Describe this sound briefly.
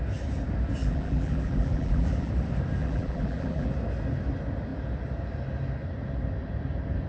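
Freight train cars rolling past with a steady rumble and wheel squeal.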